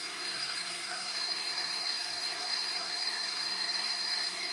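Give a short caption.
A steady mechanical whir and hiss with a few constant tones, unchanging throughout, such as a running motor or fan makes.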